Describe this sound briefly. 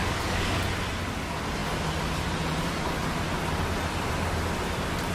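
Steady hiss of light rain with rain dripping on concrete close by, over the low rumble of busy traffic on wet roads below that swells and fades as vehicles pass.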